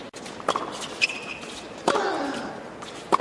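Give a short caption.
Tennis rally on a hard court.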